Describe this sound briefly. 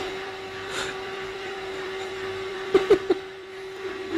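Vacuum cleaner motor running with a steady whine.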